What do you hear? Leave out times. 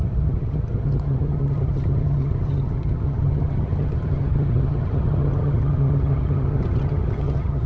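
Car driving slowly, heard from inside: a steady low rumble of engine and road noise that grows gradually louder, with the engine's pitch rising and falling several times as it picks up speed and changes gear.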